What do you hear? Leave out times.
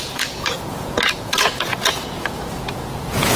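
Irregular, sharp crackling clicks of dry fallen leaves and twigs underfoot as a deer walks through the leaf litter, a few at a time with short pauses between.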